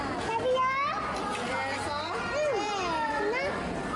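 Young children's high-pitched voices, talking and exclaiming excitedly.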